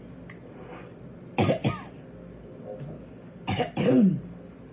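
A woman coughing and clearing her throat in two short bouts, about two seconds apart, the second ending in a brief falling voiced sound.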